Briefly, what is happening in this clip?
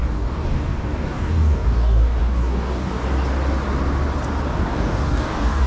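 City street traffic noise: a steady wash of passing vehicles and road noise.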